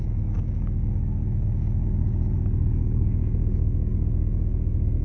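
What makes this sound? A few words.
car engine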